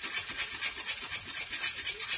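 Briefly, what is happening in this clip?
Hand scrubbing along the painted steel frame of a mini bike in rapid back-and-forth strokes, a steady hissing scuff, as the old paint is scuffed down for a patina finish.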